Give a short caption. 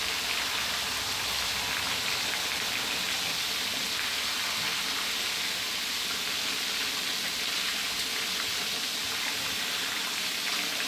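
Pieces of pla som (fermented mrigal fish) deep-frying in a wok of hot oil: a steady, even crackling sizzle.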